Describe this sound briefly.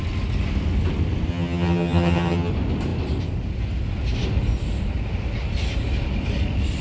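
Heavy diesel bus engine running close by with a loud, steady low rumble as buses pull off a ferry's vehicle deck.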